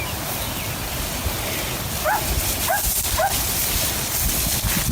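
Red Devon cattle grazing close by, tearing and chewing grass in faint clicks and thumps. A little past two seconds in, an animal gives three short rising calls about half a second apart.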